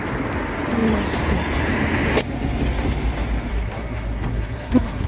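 Steady low rumble of outdoor traffic noise. The higher hiss drops away sharply about two seconds in.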